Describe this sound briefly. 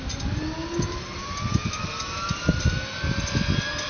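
Cessna Citation 501SP's Pratt & Whitney JT15D turbofan spooling up, its whine rising steadily in pitch over a rumbling rush of noise.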